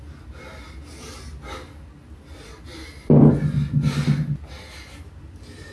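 Heavy breathing at rest, then about three seconds in a 100-pound kettlebell is set down on a concrete floor with a loud clank whose low ring lasts about a second.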